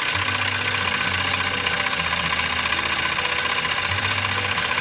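Toy twin-cylinder stationary steam engine running steadily at speed: a continuous fast mechanical clatter with a hiss, a bit clanky but running smoothly.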